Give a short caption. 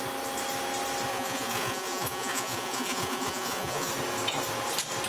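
Injection moulding machine running: a steady mechanical hum and whine holding several tones, with scattered sharp clicks and knocks.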